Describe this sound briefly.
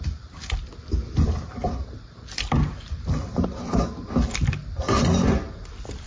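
Gloved hands squishing and turning raw chicken pieces in a thick spiced tandoori marinade, a wet squelching and slapping.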